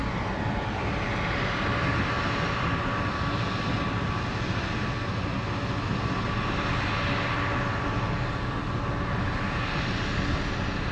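Car driving along a gravel road: steady tyre and road noise with the engine running underneath.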